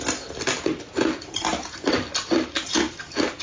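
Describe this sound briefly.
Hard ice being bitten off the rim of a frozen ice bowl and chewed.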